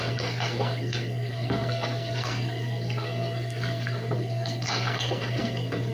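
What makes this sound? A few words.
hands kneading meat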